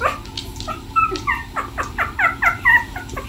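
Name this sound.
young pet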